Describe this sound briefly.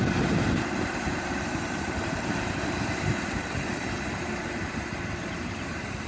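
Loaded tipper lorry's diesel engine running steadily and moving off.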